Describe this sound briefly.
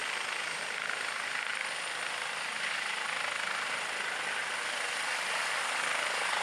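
Airbus (Eurocopter) EC135 twin-turbine helicopter running with rotors turning.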